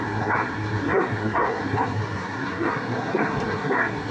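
Shelter dogs barking, short barks about twice a second, over a steady low hum.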